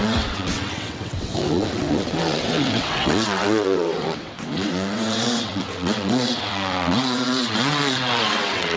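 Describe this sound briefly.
Two-stroke Beta RR Racing enduro bike engine being ridden hard, its revs climbing and dropping again and again as the rider works the throttle.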